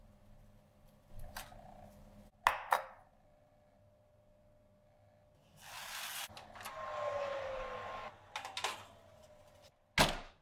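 Kitchen handling sounds: a few sharp knocks and clinks, then a metal sheet pan scraping and sliding for about two seconds, and a single loud thunk near the end.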